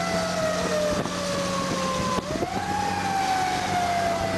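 Fire engine's siren sounding on a call, its pitch falling slowly, swooping back up about halfway through, then falling slowly again, over the steady drone of the moving truck.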